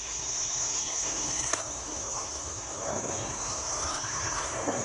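Steady, high-pitched chorus of insects, such as crickets or cicadas, droning without a break.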